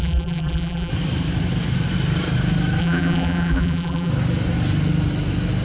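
A low, steady engine rumble, growing a little louder for a second or two in the middle.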